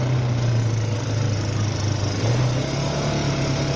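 ATV (quad bike) engine running steadily while riding along a dirt track; its note steps up slightly about halfway through.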